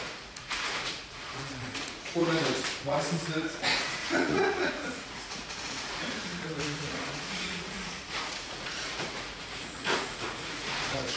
guided tour through sooneck castle (4), visitors gliding on overshoes to the next room, guide continues the tour
the city, the country & me: october 17, 2010